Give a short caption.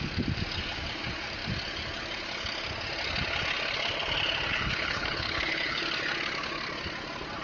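Diesel locomotive engines working as the train pulls away, led by the rear pusher, T466.0007 'Pielstick', which is nearest. The running sound fades steadily as the train recedes into the distance.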